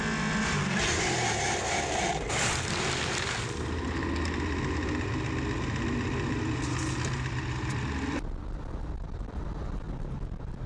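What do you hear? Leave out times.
Onboard sound of a racing motorcycle's engine and wind at speed.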